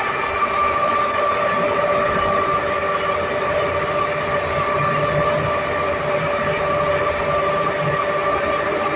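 Manual metal lathe running, its motor and gear train giving a steady whine over a low hum.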